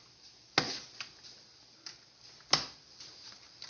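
Wooden spoon knocking and scraping against a pan while tossing pork chops and vegetables in their juices: a scatter of short clacks, the two sharpest about a second in and near three seconds in.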